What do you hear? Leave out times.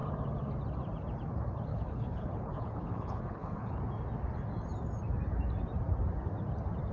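Outdoor ambience: a steady low rumble with faint scattered bird chirps.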